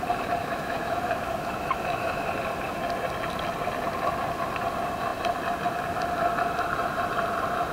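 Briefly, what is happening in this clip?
A distant boat engine heard underwater: a steady drone with several held pitches that waver slightly, with scattered faint clicks.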